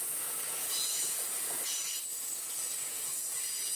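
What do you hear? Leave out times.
Amtrak passenger train led by a Siemens SC-44 Charger diesel locomotive passing close by on a curve. The wheels squeal high and steadily against the rails, with scattered clicks from the wheels over the track.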